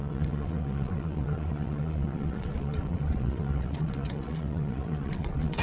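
A cat crunching dry kibble from a metal dish: a scatter of small sharp crunches and clicks, thickest in the second half, over a steady low hum.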